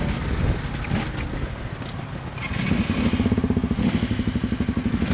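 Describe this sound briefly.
KTM RC 125's single-cylinder engine running under way, heard from the rider's helmet, its revs rising and falling with the gear changes.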